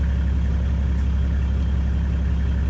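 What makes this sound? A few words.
vehicle engine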